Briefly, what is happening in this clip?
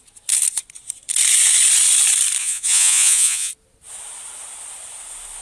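Slime being squeezed, kneaded and pulled apart by hand, giving sticky crackling and popping.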